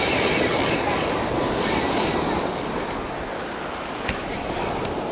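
RUNCL Titan 2 spinning reel's drag buzzing as a hooked permit pulls line off, over the rush of surf and wind on the microphone. The high buzz fades about two and a half seconds in.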